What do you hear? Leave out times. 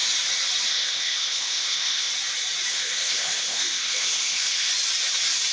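Oxy-fuel cutting torch hissing steadily as its flame and oxygen jet cut through a thick flat steel spring leaf.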